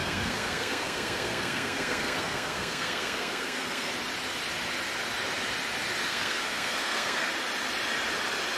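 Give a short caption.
Electric train passing on the line.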